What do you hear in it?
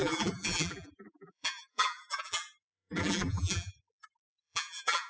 Sound effects > Objects / House appliances
porcelain-plates-stacking
Plates clicking as they’re stacked. Recorded with Zoom H6 and SGH-6 Shotgun mic capsule.
kitchen, plate, porcelain, sliding